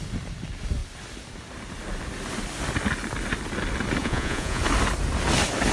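Wind buffeting a phone's microphone, with rustling and rubbing from the phone being jostled against a winter jacket; the noise grows louder near the end.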